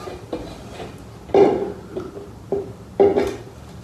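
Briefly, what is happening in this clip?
Metal knocks and clinks as a T56 bell housing is set onto the Collins adapter plate on a CD009 transmission.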